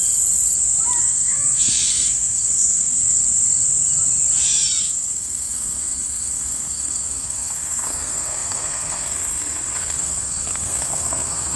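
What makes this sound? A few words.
insects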